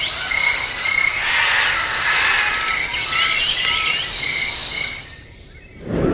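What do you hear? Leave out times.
Forest ambience with many birds singing and chirping, changing abruptly a few times.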